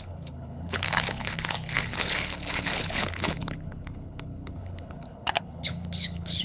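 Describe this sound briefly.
A car tyre rolls over and crushes crunchy objects on asphalt.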